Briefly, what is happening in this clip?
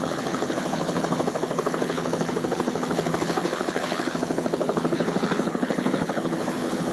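Hospital helicopter lifting off and flying low overhead.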